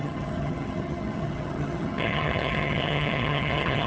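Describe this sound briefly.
Low, steady rumble of idling cars and road traffic at a railroad grade crossing.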